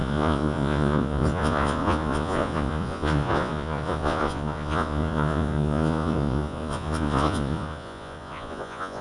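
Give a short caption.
Mountain bike riding fast down a dirt singletrack: a steady rush of tyre and trail noise with the bike rattling and clicking over bumps.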